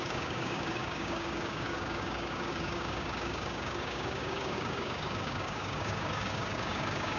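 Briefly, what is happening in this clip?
Steady truck-yard noise: a truck engine running at idle.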